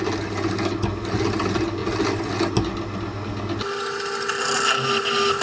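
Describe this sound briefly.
Drill press cutting steel. First a 9 mm drill bit cleans up a marred hole.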